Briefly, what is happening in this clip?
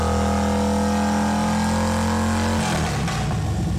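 2006 Harley-Davidson Road King Custom's Twin Cam 88 V-twin running steadily under test.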